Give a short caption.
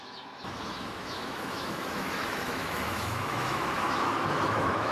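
Birds chirping over outdoor ambience.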